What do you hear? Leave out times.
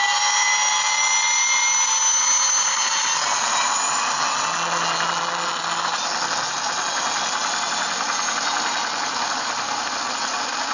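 Simulated jet turbine sound from an RC model sound module, played through a loudspeaker. It is a loud, steady rush with several whining tones that keep gliding slowly upward, like a turbine spooling up.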